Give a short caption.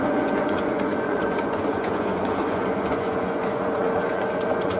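O gauge three-rail model train running along the track.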